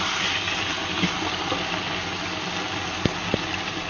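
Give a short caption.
Mutton and cabbage curry sizzling and bubbling in a pot as it is fried down (bhuna) over the heat: a steady hiss with a few faint clicks.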